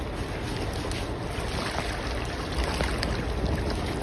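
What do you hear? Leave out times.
Steady outdoor noise of wind on the microphone and river water, with a few faint clicks.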